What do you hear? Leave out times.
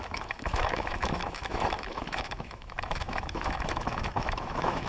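Mountain bike descending a rough, stony trail: tyres crunching and bumping over loose rocks, with the bike rattling in a constant irregular clatter of knocks.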